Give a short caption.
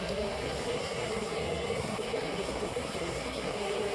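Gas blowtorch burning with a steady, loud hiss, heating the seized NOx sensor's threaded boss on the exhaust to free it.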